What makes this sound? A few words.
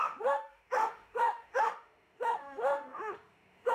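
dog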